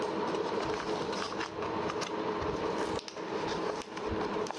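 Plastic blister and card packaging of a modelling clay set being handled and bent open, with irregular crinkles and taps, over a steady mechanical hum.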